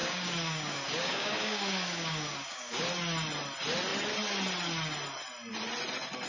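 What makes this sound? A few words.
motorcycle engine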